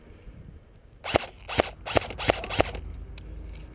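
Airsoft electric rifle fired five times in semi-auto, sharp evenly spaced shots about three a second.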